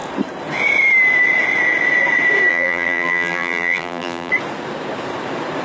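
A high, whistle-like ringing tone, played as a healing sound, sets in just under a second in and holds for about three seconds, sliding slightly down in pitch, then cuts off suddenly; a short chirp follows.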